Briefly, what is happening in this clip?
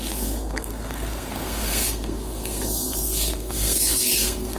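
Maltese dog chewing a treat.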